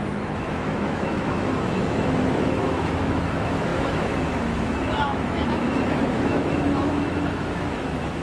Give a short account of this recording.
in front of the Bus stop, One girl is using the phone with a friend complained the weather is very hot, Sony ECM-MS907, Sony Hi-MD MZ-RH1